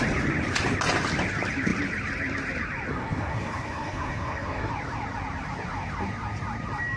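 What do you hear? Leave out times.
Road crash.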